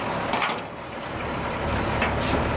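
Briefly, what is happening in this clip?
International DT466 diesel engine of a dump truck idling steadily.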